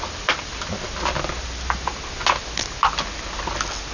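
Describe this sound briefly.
Plastic blister packaging and cardboard of a Nerf dart pack crinkling and clicking as it is worked open: scattered sharp crackles.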